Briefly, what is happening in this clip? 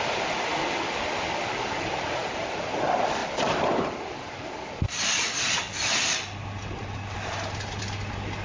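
Steady running noise of horizontal band sawmill machinery.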